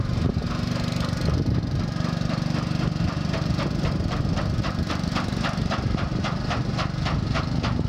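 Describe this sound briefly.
Small petrol engine running steadily under a homemade paddle wheel that churns and splashes the water.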